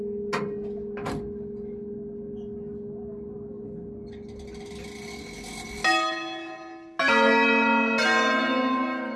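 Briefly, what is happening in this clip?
Swung bronze church bells of a five-bell ring tuned in A-flat, heard close up from inside the belfry.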